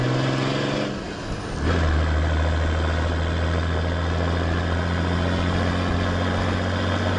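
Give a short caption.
Exhaust of a Nissan TD42 4.2-litre inline-six turbo-diesel with a T3/T4 turbo and a 3-inch exhaust with one small muffler, heard close at the tailpipe while driving. It drones steadily and dips briefly at gear changes.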